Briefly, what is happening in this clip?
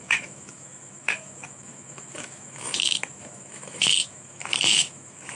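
Small metal jewelry findings clinking and rattling as they are poured from plastic zip bags into a plastic compartment box, with the bags crinkling. A few separate sharp clicks come first.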